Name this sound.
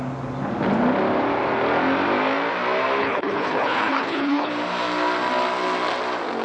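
car engine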